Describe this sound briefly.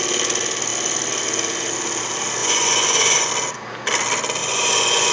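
Spindle roughing gouge taking a planing cut along a spinning walnut cylinder on a lathe, a steady shearing hiss of the edge slicing shavings as it levels the flats off the surface.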